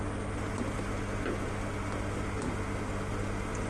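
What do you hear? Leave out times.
Scattered light clicks and taps as a corrugated plastic hose knocks against the perforated stainless-steel drum of a top-loading washing machine.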